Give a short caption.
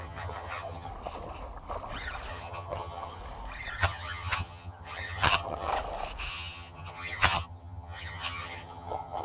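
Clothing and arm rubbing and bumping against a chest-mounted GoPro: a rustling scrape broken by several sharp knocks.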